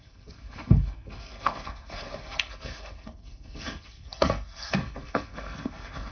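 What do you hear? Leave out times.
Nike Alphafly 2 running shoes being put on and laced: irregular knocks and taps, with rustling of laces and shoe upper between them.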